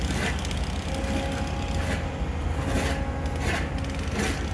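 Excavator diesel engine running steadily while an APC Quad hydraulic pile cropper works a concrete secant pile, with several short grating scrapes of concrete as the cropped pile top breaks free and is lifted.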